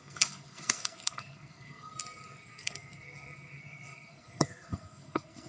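Small green fruits being plucked by hand from clusters on a tree trunk: a series of sharp snaps and clicks, about eight of them, as the stems break and the fruit is handled.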